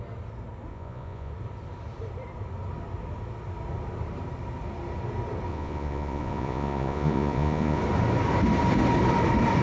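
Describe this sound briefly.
Trenitalia regional passenger train pulling into a station.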